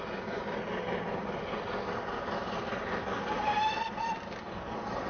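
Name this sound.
steam train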